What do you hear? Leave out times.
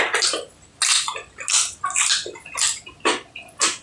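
Samosas being bitten, torn and chewed by two people: a string of short, irregular crunchy bursts.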